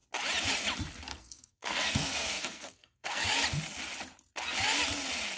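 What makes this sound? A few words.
electric drill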